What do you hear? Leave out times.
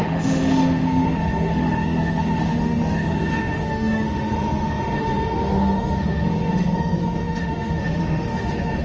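SMRT C151 train's traction motors whining as it brakes into a station.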